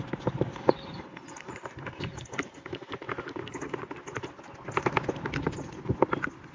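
Flat mixing stick stirring freshly catalysed GRP top coat resin in a plastic bucket: faint, irregular clicks and taps of the stick against the bucket, a little louder about five and six seconds in.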